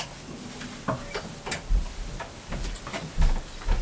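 Scattered light clicks and knocks with a few low thumps: an acoustic guitar being set down and a person moving up close to the camera, with handling noise.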